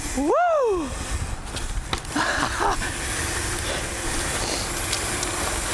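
Bicycle tyres rolling on a concrete sidewalk, with a steady rushing noise and occasional light clicks. About half a second in, a short tone rises and then falls in pitch.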